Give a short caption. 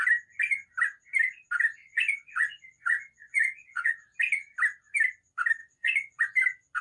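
Caged yellow-vented bulbul (trucukan) singing in 'ropel' style.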